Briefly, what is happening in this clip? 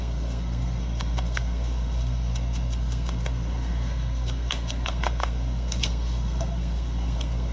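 Small handling sounds of paper and craft tools on a tabletop: scattered short clicks and taps.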